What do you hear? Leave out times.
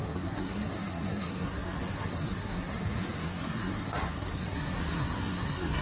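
Steady low rumble with a hum under it, crossed by scattered clinks and knocks of steel idli-steamer trays and a steel plate being handled.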